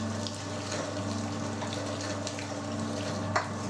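Electric meat grinder running steadily, its motor humming as chunks of fatty pork are fed in and minced through a coarse 20 mm plate. Occasional sharp clicks, the loudest about three and a half seconds in.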